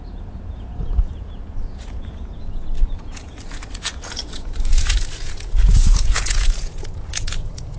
W Alamar Ave, Santa Barbara, CA, USA - Oak Park
Taken outside in Oak Park using a zoom H4n recorder. Birds can be heard from a distance in the background, as well as leaves rustling from people walking by.